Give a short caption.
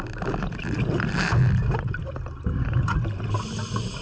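Scuba diver breathing through a regulator underwater: a hiss of each inhalation.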